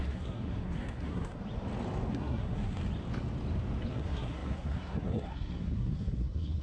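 Wind buffeting the microphone of a camera riding on a moving bicycle: a steady low rumble, with a few stronger gusts near the end.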